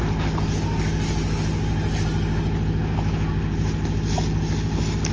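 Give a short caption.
An engine running steadily at a constant speed, giving a low, even hum, with a few faint clicks.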